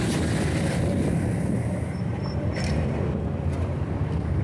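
Steady low outdoor rumble of vehicle engines mixed with wind buffeting the microphone.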